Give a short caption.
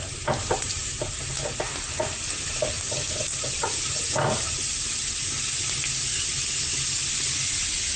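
Chopped onion sizzling as it fries in hot oil in a small non-stick pan: a steady hiss that builds as the onion goes in, with scattered pops and a few louder knocks.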